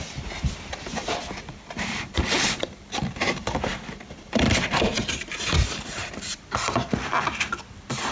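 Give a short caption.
Cardboard perfume packaging handled by hand: irregular scrapes, rustles and light taps as the flaps of a stiff black inner box are opened and the gold outer box is slid and turned.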